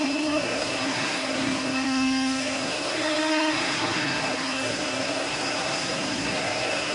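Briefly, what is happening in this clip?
Radio-controlled helicopter with an MD 500E scale body, its motor and main rotor running at a steady hum with a high whine as it lifts off and hovers, the pitch shifting a little now and then as the pilot holds it in the air.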